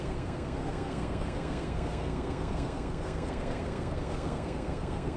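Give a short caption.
Westland Sea King and Wessex helicopters flying in formation.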